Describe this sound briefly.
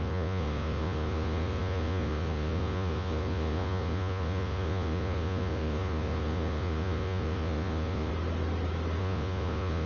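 Steady drone of a single-engine light aircraft's piston engine and propeller, heard inside the cockpit in level flight.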